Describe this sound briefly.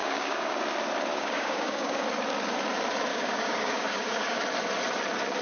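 Eurocopter AS550 Fennec military helicopter taking off: its turbine and rotor run at full power as it lifts from the ground, hovers and flies off overhead. The sound is loud and steady.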